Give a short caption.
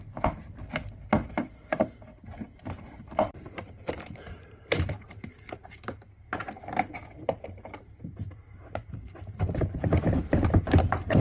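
Hard plastic clicking, knocking and rattling as a white plastic battery hold-down bracket and its wiring are worked loose from a kids' ride-on quad's battery compartment.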